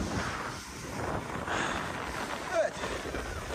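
Snowboard sliding and scraping over hard-packed snow, swelling as the edges bite through turns, with wind rushing over the microphone.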